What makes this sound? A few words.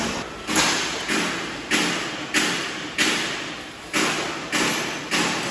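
metal knocks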